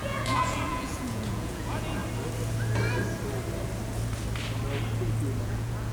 berlin, wildmeisterdamm: gropiushaus, innenhof - the city, the country & me: inner yard of gropiushaus
playing kids, worker loads logs on a truck
the city, the country & me: august 3, 2011